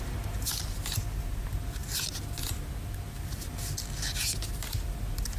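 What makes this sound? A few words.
trading cards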